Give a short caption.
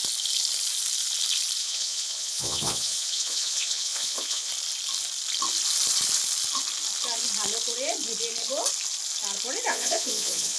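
Turmeric-coated fish pieces frying in hot oil in an aluminium kadai.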